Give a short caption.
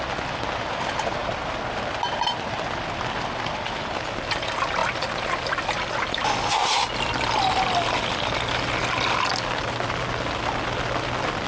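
Steady hiss of a cassette-gas camping stove burner heating a metal pot of water, with a few sharp metal clinks from the cookware.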